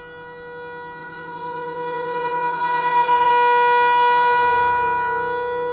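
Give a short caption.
Federal Signal Thunderbolt 1000 rotating-horn outdoor warning siren sounding a steady alert tone at one unchanging pitch.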